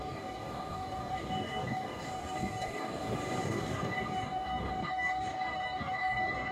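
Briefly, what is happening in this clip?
Train rolling past with a rumble, hauled by an electric locomotive.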